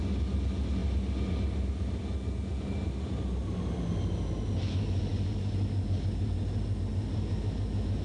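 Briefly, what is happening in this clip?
Soo Line diesel freight locomotives passing close by, their engines running with a deep steady drone.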